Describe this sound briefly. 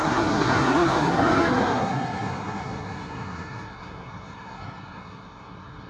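Alstom Regiolis regional train passing at speed right beside the level crossing.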